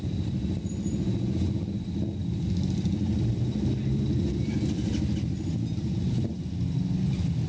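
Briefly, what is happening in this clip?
Many small motorcycle and motorcycle-tricycle engines running at low speed as they crawl past in a dense line, a loud, steady blend of engine noise.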